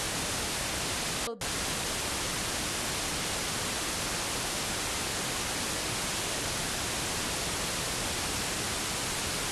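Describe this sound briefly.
Loud, steady white-noise static.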